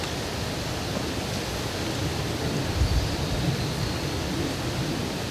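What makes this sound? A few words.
horse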